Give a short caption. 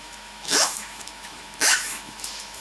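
A square sheet of origami paper being folded and creased by hand on a wooden tabletop: scattered crisp rustles, swishes and light taps of paper and fingertips, with a few louder swishes now and then.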